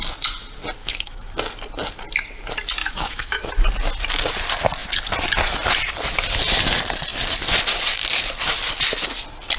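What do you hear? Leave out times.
Close-miked mouth sounds of a person chewing food, with crunches and small wet clicks throughout.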